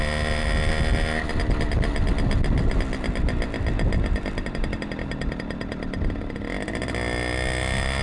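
Simson moped's single-cylinder two-stroke engine running under way, with a fast, even firing rhythm from about a second in and a rise in revs near the end. The sound cuts off abruptly shortly before the end.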